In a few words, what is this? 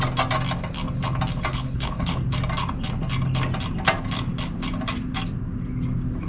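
ratchet wrench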